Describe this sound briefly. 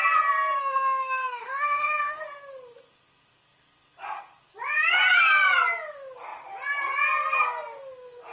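A cat yowling in a string of long, drawn-out meows.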